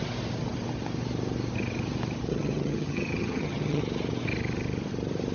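Bengal cat purring softly and steadily while being stroked on the head. The purr swells and eases with its breaths.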